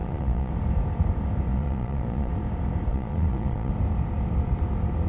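Steady low rumble of room background noise with a faint, even hum; no distinct events.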